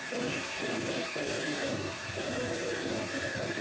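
Handheld electric mixer starting up and running, its beaters mixing egg yolks into cream in a stainless-steel bowl. A steady motor whine sits over an uneven churning of the beaters in the bowl.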